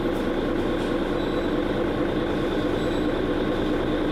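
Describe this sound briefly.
Mercedes-Benz Citaro C2 G articulated bus with a ZF Ecolife automatic gearbox running, a steady drone with a strong low hum.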